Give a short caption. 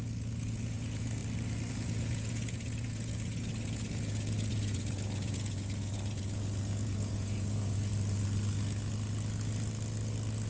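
P-51 Mustang's V-12 piston engine idling as the aircraft taxis, a steady low propeller drone.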